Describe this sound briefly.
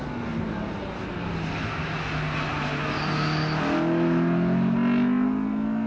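Honda Integra Type R's 1.8-litre four-cylinder VTEC engine driven hard, heard from the trackside over several separate passes. The engine note climbs and drops as the car accelerates and changes gear, swelling as the car comes near and fading as it goes away.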